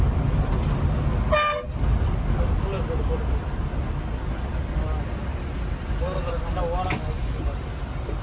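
Steady engine and road rumble heard from the front cabin of a moving SETC bus, with a short horn toot about two seconds in.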